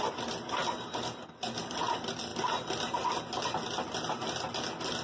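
Wire whisk scraping and clicking rapidly against the sides of a stainless steel pot while stirring thickening polenta, with a brief pause a little under one and a half seconds in.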